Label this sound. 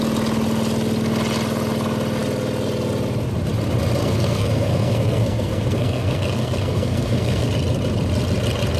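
helicopter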